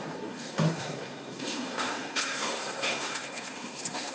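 Small metal hopper pans and utensils clanking: two sharp knocks with a short ring, about half a second and a second and a quarter in, then a lighter knock and scattered clinks of metal.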